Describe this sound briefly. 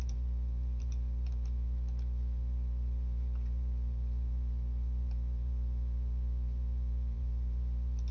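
Steady electrical mains hum on the recording, with scattered faint clicks of a computer mouse and keyboard.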